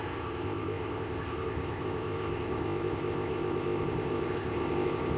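Refrigeration service equipment running, a refrigerant recovery machine and vacuum pump: a steady motor hum with a couple of steady tones, growing slightly louder.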